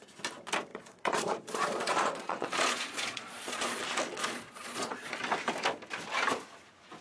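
A large, thin insulating sheet being peeled off a circuit board and lifted away, crinkling and crackling with many sharp clicks, busiest in the middle and easing off near the end.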